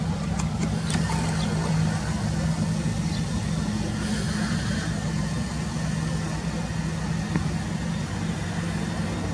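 A steady low mechanical hum, like an engine idling, with a few faint clicks.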